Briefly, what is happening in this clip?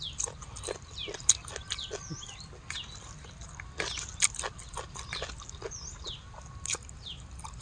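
A person chewing food, close to the microphone.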